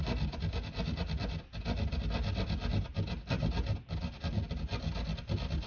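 Hand drywall saw cutting through drywall in quick back-and-forth strokes, with a short break about one and a half seconds in.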